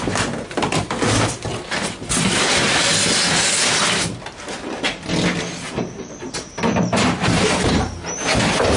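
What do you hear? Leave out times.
Cardboard box flaps being pulled open and a styrofoam packing lid lifted out: irregular rustles, knocks and scrapes of cardboard and foam.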